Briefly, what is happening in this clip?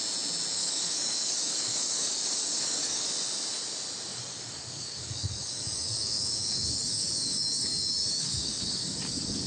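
Chorus of insects.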